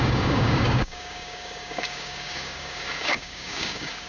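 Car running, heard from inside the cabin as it moves slowly, cut off abruptly about a second in where the recording is paused. After the cut, a quiet background with a faint steady tone and two short sharp clicks, the second louder.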